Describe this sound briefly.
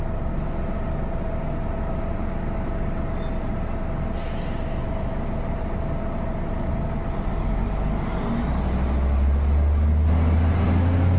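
Drilling rig machinery running with a steady low rumble and a constant whine.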